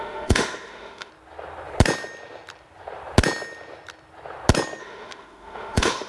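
A SAR 38 .357 Magnum revolver with a 6-inch barrel firing five full-power 125-grain rounds single action, one shot about every one and a half seconds. Each shot is a sharp crack followed by a brief ringing tail.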